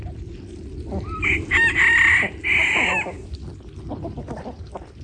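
A rooster crows once, a long loud call from about one and a half seconds in to past three seconds, with chickens clucking around it.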